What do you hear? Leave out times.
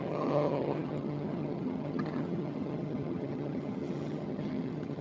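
Steady rumble of engine and airflow noise inside an airliner cabin during its descent.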